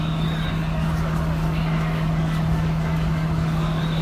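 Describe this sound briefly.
City street ambience: indistinct voices of passers-by and traffic, over a steady low hum that runs throughout.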